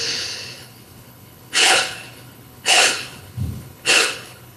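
A woman's soft inhale through the nose, then three short, sharp, forceful exhales through the nostrils about a second apart: Kapalbhati breathing, each exhale driven by snapping the belly in.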